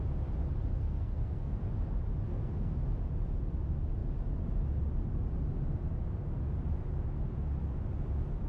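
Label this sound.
ferry engine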